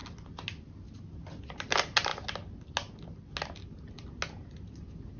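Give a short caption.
Plastic candy wrapper crinkling as it is handled, in scattered short crackles.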